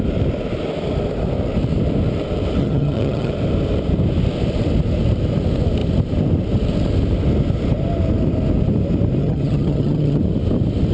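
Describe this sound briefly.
Hard plastic wheels of a Big Wheel tricycle rolling fast on asphalt: a loud, steady, low rumble.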